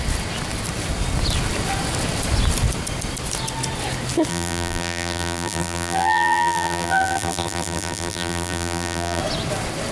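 Crunching and ticking of footsteps on dry grass, with one sharp click about four and a half seconds in. A few short, high whining calls come from an animal around six and a half seconds in.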